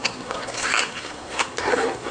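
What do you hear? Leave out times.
Close-miked chewing of a fried chicken tender slider: many irregular crunches and crackles from the crispy breading as it is bitten and chewed.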